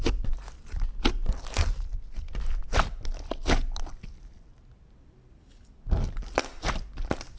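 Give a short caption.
Slime being stretched, folded and poked by hand, giving runs of sticky pops, clicks and crackles, broken by short pauses between handlings.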